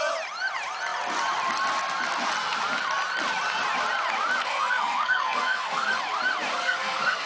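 Several sirens sounding together in a fast yelp, each rising sweep repeating about three times a second, over a steady tone.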